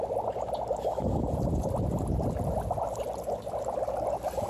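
Dry ice bubbling steadily in water in a stainless steel bowl, a dense fizzing churn of bubbles. A low rumble joins about a second in and eases off near the end.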